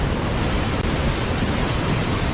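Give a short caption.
Steady rush of whitewater: a mountain river's rapids and waterfall pouring over boulders, a dense, even roar with plenty of low rumble.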